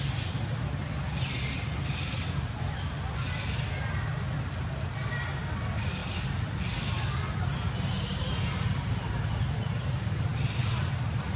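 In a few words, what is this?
animal call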